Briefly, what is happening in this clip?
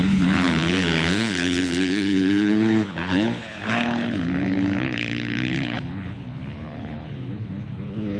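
Motocross dirt bike engines running hard on a track, their pitch climbing and falling again and again with throttle and gear changes, more than one bike audible at once.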